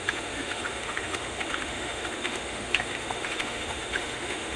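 A young pig eating wet feed from a shallow metal pan, making many small irregular smacking and clicking sounds.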